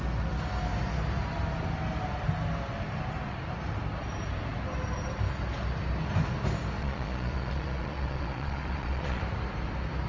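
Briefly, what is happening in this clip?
Steady low rumble of road traffic.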